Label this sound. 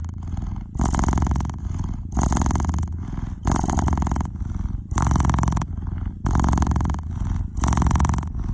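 cat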